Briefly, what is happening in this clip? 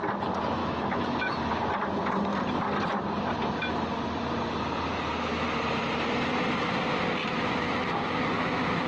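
Hyundai 220-9S crawler excavator's diesel engine running steadily under hydraulic load.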